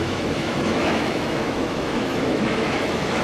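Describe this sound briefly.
Freight train rolling past, its wagons running steadily with the repeated clickety-clack of wheels over rail joints.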